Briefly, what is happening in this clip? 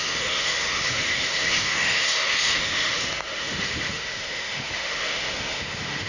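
Steam locomotive standing at the platform with a steady hiss of escaping steam.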